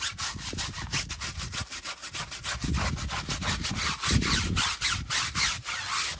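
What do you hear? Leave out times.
Stiff-bristled tyre brush scrubbing a soapy, foam-covered tyre sidewall in fast back-and-forth strokes.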